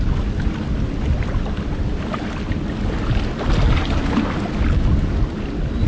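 Wind rumbling on the microphone at the water's edge, with faint scattered ticks and a faint steady hum that comes in about four seconds in.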